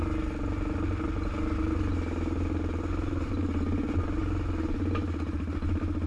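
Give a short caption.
Honda TRX400EX ATV's single-cylinder four-stroke engine running under way.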